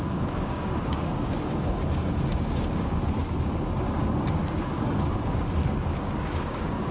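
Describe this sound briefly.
Steady low rumble of a car's engine and tyres on the road, heard from inside the moving vehicle, with a few small clicks and rattles.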